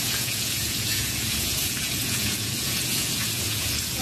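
Pork and chicken sizzling steadily on a hot samgyupsal grill pan while they are turned with tongs, over a steady low hum.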